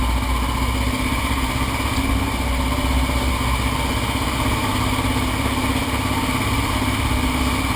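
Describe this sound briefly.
Kawasaki KLR650's single-cylinder four-stroke engine running steadily while the motorcycle is ridden.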